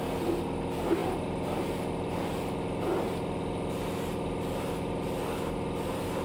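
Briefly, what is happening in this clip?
Air compressor running steadily to feed a paint spray gun, with the hiss of the spraying under it.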